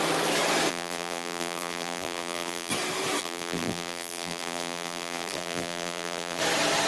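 Steady mechanical hum in a workshop, with a few soft knocks and a sharp click as a metal straightedge and marking tools are handled on a wooden slab.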